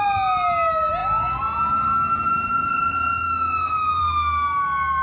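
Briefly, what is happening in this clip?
Several fire-truck sirens sounding at once, their wails rising and falling and overlapping.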